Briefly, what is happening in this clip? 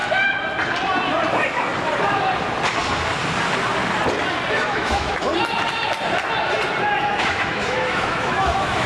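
Spectators at an ice hockey game talking and calling out over one another, with scattered clacks and thuds of sticks and puck on the ice and boards.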